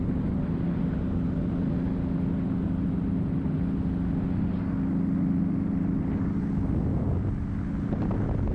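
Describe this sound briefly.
Paramotor engine and propeller running steadily in flight, a constant loud drone with a few fixed pitches over a rushing noise.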